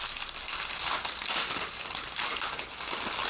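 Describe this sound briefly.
Foil wrappers of Panini Prizm Premier League trading-card packs crinkling and tearing as the packs are ripped open and the cards handled, with many small clicks and a few dull thumps.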